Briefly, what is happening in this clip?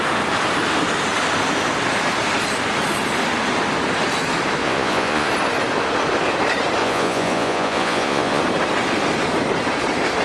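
Freight train cars rolling past: a steady, loud clatter and rumble of steel wheels on the rails.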